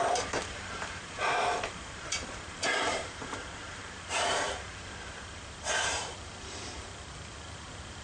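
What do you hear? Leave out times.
A man breathing hard from the strain of holding a heavy ceiling fan overhead.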